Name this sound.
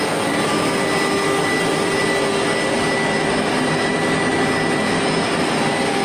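carpet cleaner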